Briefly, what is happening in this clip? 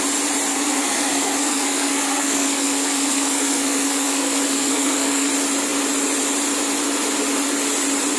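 Forage chopper driven by a small petrol engine, running steadily at speed with a high whine from the spinning blades while elephant grass is fed in by hand and chopped.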